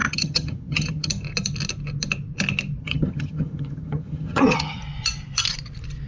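Irregular small metallic clicks and clinks of a hand tool working the nuts and lugs of heavy battery cables, with one louder clunk about four seconds in.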